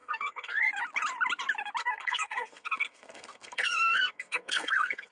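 A young child's high-pitched squeals and giggles, on and off, with a louder squeal about three and a half seconds in, and a bump near the end.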